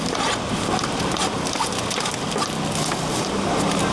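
Small knife cutting into and cracking the skins of small round fruits as they are peeled by hand: a run of irregular crisp clicks and snaps over steady background noise.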